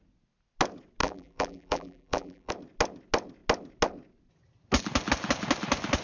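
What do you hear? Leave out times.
AR-15-style rifle gunfire.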